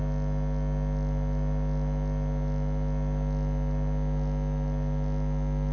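Steady low electrical mains hum with a buzzy edge and a faint high whine above it, unchanging throughout; no speech.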